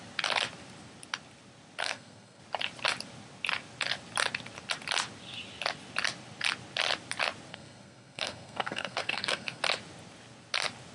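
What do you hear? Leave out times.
A 3x3 Rubik's cube being turned fast by hand.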